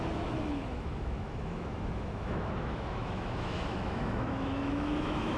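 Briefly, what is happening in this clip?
Road traffic close by: a steady rumble.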